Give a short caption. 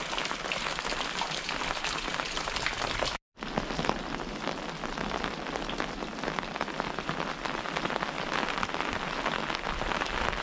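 Steady rain falling, a dense even hiss of many drops.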